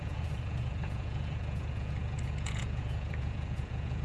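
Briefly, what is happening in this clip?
An engine idling with a steady low drone, and a few faint metallic clicks as bolts are fitted by hand on a clutch slave cylinder.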